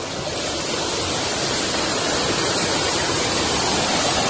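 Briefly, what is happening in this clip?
Rushing water of a rocky forest stream and small waterfall.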